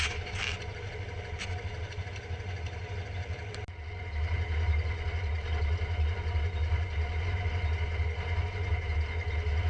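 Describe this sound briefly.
Toyota 4x4's engine idling steadily with a low rumble, heard from inside the cab.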